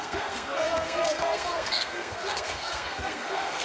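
Game sound of a basketball being dribbled on a hardwood court, a run of low thumps, over general arena noise.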